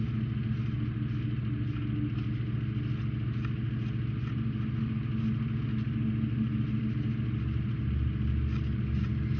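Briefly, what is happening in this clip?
Damp cloth rubbed back and forth over a plastic model kit's hull, wiping away wet modelling putty in short, irregular scratchy strokes, over a steady low hum.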